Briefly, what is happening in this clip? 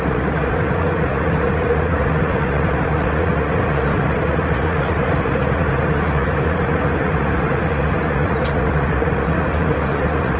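Steady cabin noise of an Airbus A321 airliner in flight: an even, unbroken rush of jet engine and airflow noise with a constant hum beneath it.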